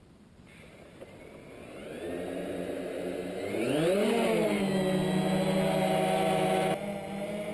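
UP Air One quadcopter's motors and propellers spinning up, a whine that climbs in pitch over a couple of seconds as it lifts off, then holds a steady hovering hum that drops in level near the end.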